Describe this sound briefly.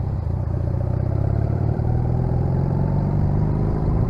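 1996 Honda CMX250C Rebel's parallel-twin engine pulling away and accelerating up through the gears. Its pitch rises.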